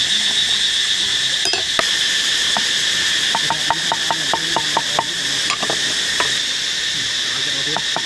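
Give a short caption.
Insects chirring steadily throughout.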